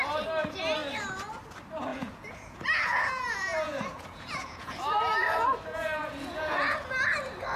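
Young children's high-pitched voices calling and shouting over one another in spurts, typical of kids at play.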